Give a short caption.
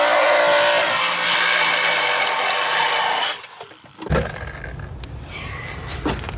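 Power tool cutting through the car body's sheet steel at the bottom of the firewall, its motor pitch shifting as it bites.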